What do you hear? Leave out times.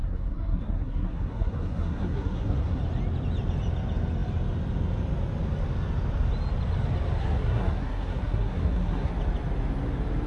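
Steady low rumble of idling diesel semi trucks.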